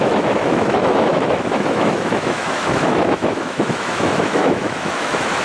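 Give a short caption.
Floodwater rushing down a concrete flood channel during a flash flood, a steady dense roar mixed with wind buffeting the microphone in gusts.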